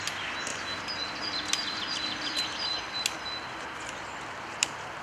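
Woodland ambience with a steady hiss. A small bird repeats a short high chirp several times a second, thinning out after about two seconds, and a few sharp clicks are scattered through.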